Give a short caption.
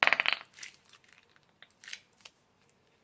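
Pink slime squeezed out of a soft piping bag onto a glass dish: faint wet clicks.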